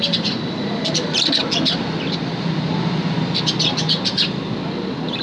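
Pet budgerigars chirping and chattering in quick bursts of short high notes, three main bursts and a brief one near the end, over a steady low hum.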